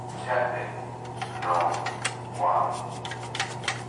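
A steady low hum of a noisy room, with three short voice-like sounds and a few light clicks.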